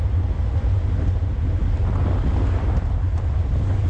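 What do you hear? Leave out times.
Wind buffeting the microphone of a camera on a moving racing bicycle: a steady low rumble that never lets up, with the hiss of air and road underneath.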